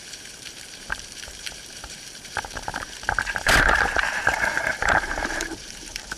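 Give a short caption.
Underwater ambience with faint crackling.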